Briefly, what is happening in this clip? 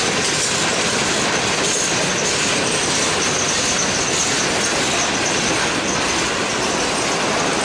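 Freight train of tank cars and covered hoppers rolling by close up: steel wheels rumbling and clicking steadily over the rail joints.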